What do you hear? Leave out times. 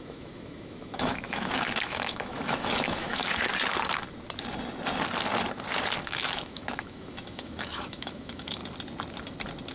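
Clam soup simmering in a stainless pot, the broth bubbling with small pops.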